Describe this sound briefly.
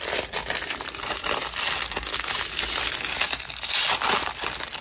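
Foil Pop-Tarts pouch crinkling as it is handled and pulled open by hand.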